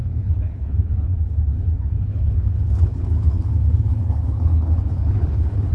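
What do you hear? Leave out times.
Low, steady rumble of hobby stock race car engines, with faint voices mixed in.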